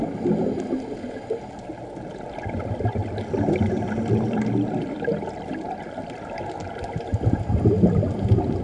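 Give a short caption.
Scuba regulator bubbles from a diver's exhalations, heard underwater.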